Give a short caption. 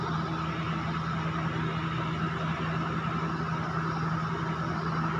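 A steady low hum with a constant hiss that does not change.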